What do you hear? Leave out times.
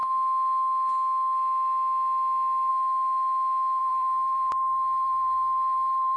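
NOAA Weather Radio warning alarm tone from a Midland handheld weather radio's speaker.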